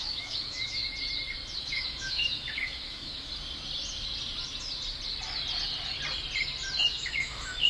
綠屋民宿, 桃米里Puli Township - Birdsong
Birdsong, Chicken sounds, Early morning, at the Hostel